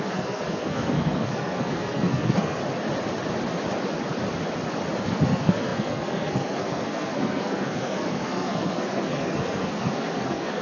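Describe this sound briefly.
Swollen, muddy floodwater rushing past in a steady, unbroken noise.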